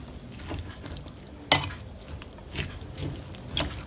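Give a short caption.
A metal spoon stirring chunks of vegetables in broth in a stainless steel saucepan: a run of scattered clinks and knocks against the pot.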